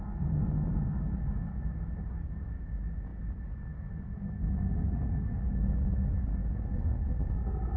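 Dark ambient drone: a dense, steady low rumble with a thin high tone held above it, growing louder about four and a half seconds in.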